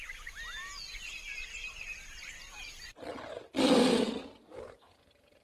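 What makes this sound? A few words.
big cat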